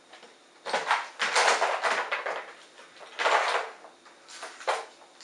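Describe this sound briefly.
A plastic compartment organiser box being handled and rummaged through for arrow field points, with scattered sharp plastic clicks and knocks. Longer stretches of crinkling come from the small plastic bags the points are kept in.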